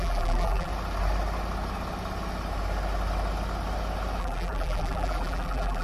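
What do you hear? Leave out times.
Diesel engines of a Swaraj 744 FE tractor and a Bull backhoe loader running at idle: a steady low rumble with slight swells in level.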